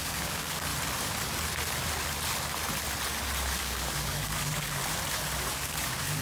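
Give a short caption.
Small fountain jet splashing steadily into its pool, a rain-like patter of falling water, with a low rumble underneath.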